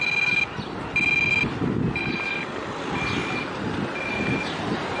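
Pedestrian crossing signal beeping: a steady high beep about once a second, six beeps in all, growing fainter after the first three, over street traffic noise.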